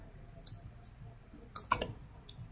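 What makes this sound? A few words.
computer mouse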